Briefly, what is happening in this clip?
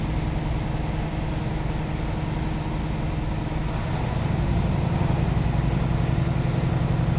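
Heavy diesel engine running steadily at idle.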